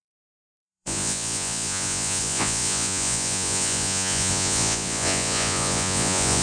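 Slices of meat sizzling steadily on a Korean BBQ tabletop grill plate over a gas burner, starting suddenly about half a second in after dead silence.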